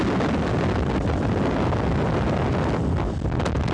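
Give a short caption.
Wind rushing over the microphone of a moving motorbike, mixed with road and engine noise.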